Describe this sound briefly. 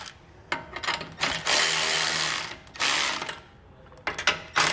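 Cordless electric ratchet with a 9/16-inch socket tightening the flange nuts of an axle clamp bracket.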